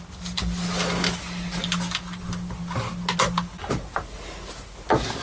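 Light clicks and knocks of plywood workpieces being picked up and set down on a workbench, over a steady low hum that stops a little past the middle.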